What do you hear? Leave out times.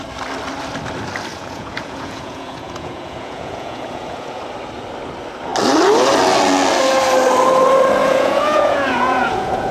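High-pitched whine of fast electric RC racing boats (Expresscraft Thunderbolt and MTI Cat) running at speed, over the hiss of their spray.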